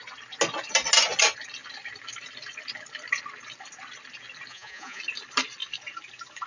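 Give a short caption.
Squash and sardine stew simmering in a metal pan.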